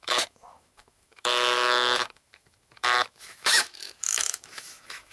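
Cordless drill with a brass wire brush fitted, run in two short bursts: a whine of just under a second about one and a half seconds in, then a brief blip around three seconds. Sharp knocks and clicks of the tool being handled against metal come in between, the loudest a little before four seconds.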